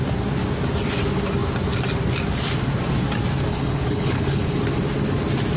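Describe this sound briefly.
A machete shaving thin curls off a split bamboo stick.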